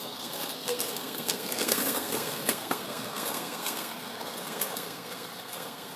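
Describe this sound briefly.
A kick scooter rolling over wet pavement.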